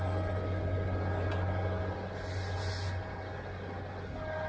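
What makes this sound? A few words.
concrete pump truck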